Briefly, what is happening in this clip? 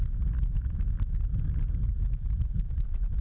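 Wind buffeting an action camera's microphone during a fast downhill run on snow, a steady low rumble with the hiss of sliding over the snow underneath.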